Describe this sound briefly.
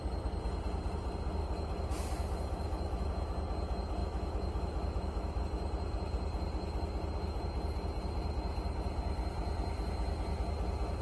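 Electric passenger train running along the track.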